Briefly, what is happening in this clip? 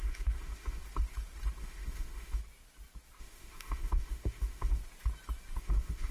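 Downhill mountain bike rattling over a rough dirt trail at speed, heard from the rider's helmet: an uneven low rumble with many sharp knocks and clatters as the bike hits bumps.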